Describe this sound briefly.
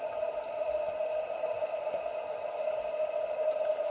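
Swimming-pool water sloshing and splashing from swimmers doing laps, over a steady hum.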